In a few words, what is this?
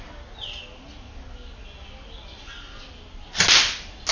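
airsoft gun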